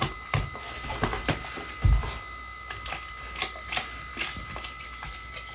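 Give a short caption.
An Old English Sheepdog and a poodle gnawing on bully sticks: scattered soft clicks and crunches of teeth on the dried chews.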